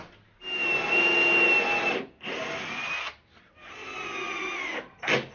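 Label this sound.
power drill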